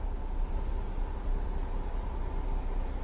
Vyžuonos, Lithuania, woodcutters tractors
heavy woodcutters machinery...sounds like alien beast in the forest
Utenos apskritis, Lietuva, 11 October 2021, 17:55